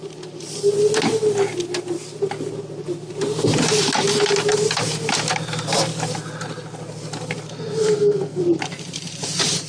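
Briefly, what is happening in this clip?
Jeep engine running at low speed, heard from inside the cab: a steady low hum with a wavering higher drone on top, and irregular knocks and rattles as the vehicle rolls over rough forest ground.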